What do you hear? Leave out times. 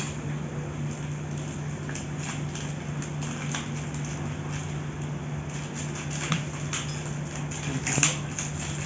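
Plastic packaging film being torn, crinkled and cut with scissors, in scattered crackles and snips. A steady low hum runs underneath.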